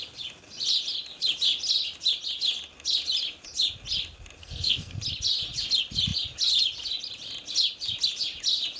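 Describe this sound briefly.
House sparrows chirping in a fast, unbroken stream of short, high chirps.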